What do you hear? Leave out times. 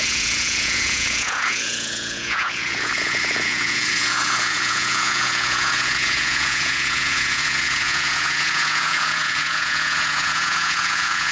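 Paramotor trike's engine and pusher propeller running steadily, with wind rushing over the microphone, on the approach to landing.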